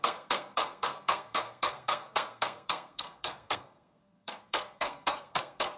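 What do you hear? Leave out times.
Hand hammer rapidly striking a cold chisel that cuts sheet metal along a traced outline.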